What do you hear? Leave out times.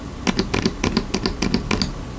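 Bare mechanical keyboard switches without keycaps, a mix of clicky, tactile and linear types from Akko and others, pressed repeatedly by a fingertip in an acrylic switch tester: sharp plastic clicks and clacks on each press and release. The presses come in quick runs, one switch after another, with short pauses between them.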